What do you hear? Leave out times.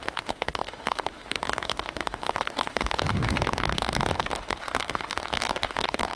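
Steady rain falling, a dense crackle of drops hitting surfaces close to the microphone.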